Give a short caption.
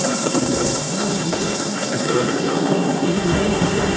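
Funicular haul rope and track-bed pulleys running just after the cable car has passed.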